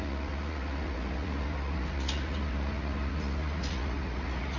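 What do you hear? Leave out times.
Diesel tractor engine running at a steady low drone as it pushes feed along the feed alley.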